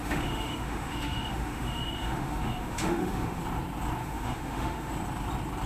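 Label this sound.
reversing alarm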